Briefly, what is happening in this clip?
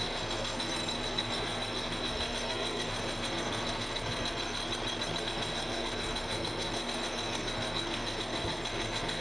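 Metal lathe running under power with its chuck spinning as a turning tool takes a pass, reducing a shoulder on a small part. The sound is steady and unchanging, with several constant tones.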